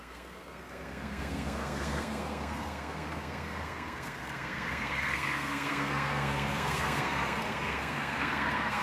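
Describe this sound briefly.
Road traffic on a wet, snowy street: cars driving past close by, their engines running and their tyres loud on the wet road surface.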